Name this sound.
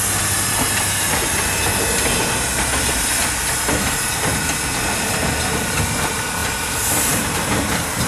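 steam locomotive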